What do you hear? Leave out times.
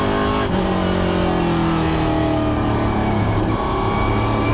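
Pro stock race car's V8 engine at racing speed, heard from inside the cockpit.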